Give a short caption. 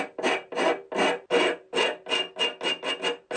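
A metal hand file cutting across a dense bulletwood chisel handle as the handle is shaped.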